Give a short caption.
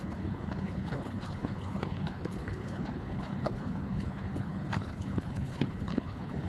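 Steady background noise with a low hum, broken by scattered short slaps and knocks as a ball is passed and caught and feet move on a hard court.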